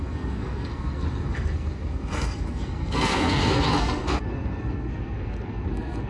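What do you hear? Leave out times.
Freight train rolling past with a steady low rumble.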